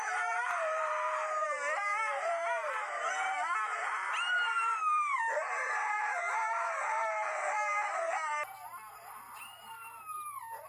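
Husky howling in long, loud howls whose pitch glides and wavers. After a sudden cut about eight and a half seconds in, a quieter dog howl follows, falling in pitch.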